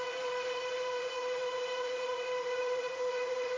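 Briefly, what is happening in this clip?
Router spindle of a homemade CNC machine running at high speed with a steady high whine, its bit milling a flat pass along a walnut log.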